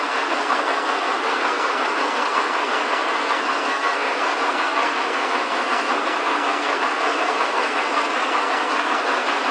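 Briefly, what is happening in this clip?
Truck-mounted hydraulic crane running steadily, its truck engine and hydraulics working as it holds and swings a boat in slings.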